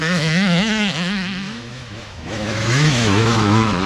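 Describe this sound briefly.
Several dirt bikes ride past one after another in an off-road race. Their engines rev up and drop back as each rider accelerates through the trail section, swelling and fading with each pass.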